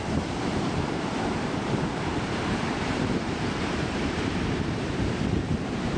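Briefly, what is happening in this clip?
Ocean surf breaking and washing up a sandy beach, a continuous rushing wash, with wind buffeting the microphone as a low rumble underneath.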